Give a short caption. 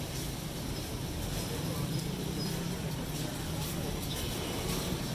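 Busy market street ambience: many people talking over steady traffic noise.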